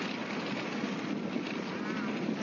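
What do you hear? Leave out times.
Motorcycle engine running under way with heavy wind noise on the microphone.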